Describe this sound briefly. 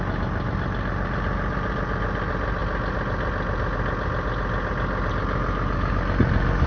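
A 1991 Toyota Coaster's 4.2-litre six-cylinder turbo diesel idling steadily.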